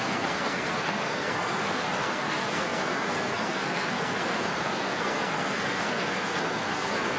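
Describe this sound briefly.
Small waterfall and rocky stream rushing steadily, a constant even sound of running water.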